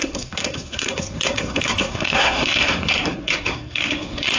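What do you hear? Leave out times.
Ratchet wrench clicking in repeated short strokes as a socket tightens the top nut on a go-kart's front steering spindle.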